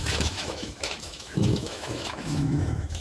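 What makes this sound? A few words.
dog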